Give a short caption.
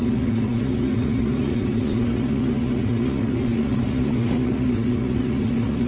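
A steady low machine-like hum that does not change.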